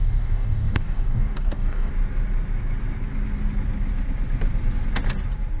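Daihatsu car's engine running with a steady low hum, heard inside the cabin, with a few short clicks and rustles scattered through.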